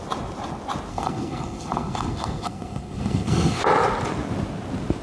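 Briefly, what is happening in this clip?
Chef's knife cutting garlic on a wooden chopping board: irregular light taps and slicing.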